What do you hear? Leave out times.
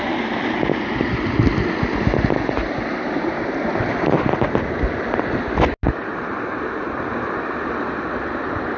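Shallow creek rushing over shale ledges and a small cascade, a steady rush of water.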